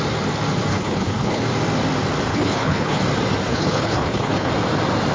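Steady low drone of diesel machinery from concrete pump trucks running during a concrete pour, with no sudden knocks or changes.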